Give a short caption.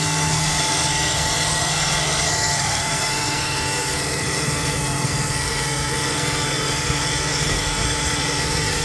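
Cordless drill driving a drill-pump attachment, running steadily as it sucks water up a hose out of a flooded water meter box.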